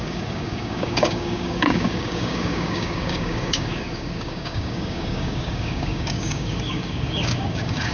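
A few sharp clicks and knocks from a spoon, a plastic cup and a clear plastic dome lid being handled, the loudest a ringing knock about two seconds in, over steady background noise.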